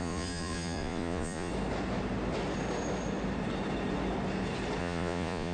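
V/Line locomotive-hauled passenger carriages rolling past on the adjacent track: a steady rumble of steel wheels on rail with a low steady hum, and thin high wheel squeals near the start and again about two and a half seconds in.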